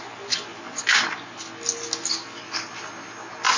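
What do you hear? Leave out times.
Light desk handling sounds: scattered short taps, clicks and rustles of paper planner stickers being peeled, placed and pressed down onto a planner page.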